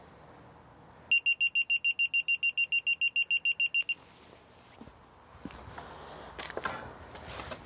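A laser level receiver on a grade staff beeps rapidly, about seven high beeps a second for nearly three seconds. The staff is held in the wet concrete of a trench footing to check that the pour is at level.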